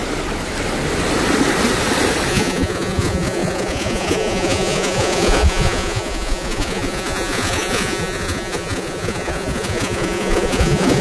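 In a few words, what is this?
waves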